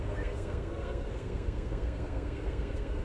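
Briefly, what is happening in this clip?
Cabin noise of a Manila MRT light rail train under way: a steady low rumble.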